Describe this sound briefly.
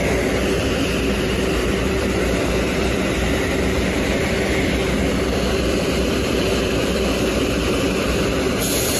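New York City Subway R62A train on an elevated steel structure: a steady rumble with a constant low hum.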